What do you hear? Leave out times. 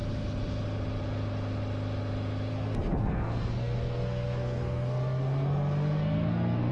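Kitfox light aircraft's piston engine and propeller running steadily.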